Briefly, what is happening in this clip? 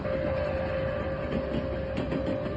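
Passenger railway cars rolling past at speed.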